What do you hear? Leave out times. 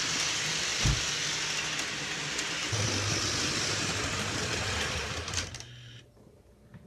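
Model train running on its track.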